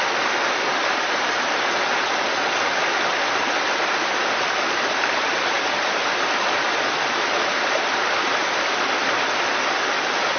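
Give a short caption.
Small waterfall, a thin curtain of water falling onto rocks and a shallow pool, splashing at a steady rate.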